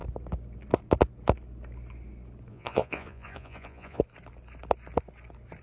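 A dog's jaws snapping and clacking shut as it bites at a treat held in someone's fingers, in sharp irregular clicks, several in quick succession.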